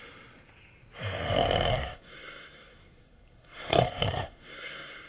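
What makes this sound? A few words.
snoring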